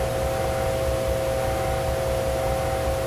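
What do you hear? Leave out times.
Steady machine hum made of several held tones, unchanging throughout.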